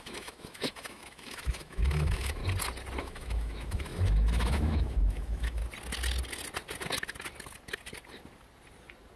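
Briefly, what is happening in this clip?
A cloth wiping a small metal EGR valve held in gloved hands: faint rubbing with scattered light clicks as the part is turned over.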